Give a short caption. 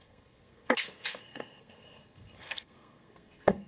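Eating cup noodles: slurping and chewing.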